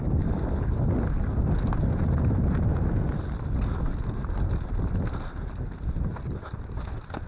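Wind buffeting the microphone and tyres rumbling over a dirt trail as a mountain bike descends at speed, with sharp ticks and rattles from the bike over roots and stones. Loudest about two to three seconds in.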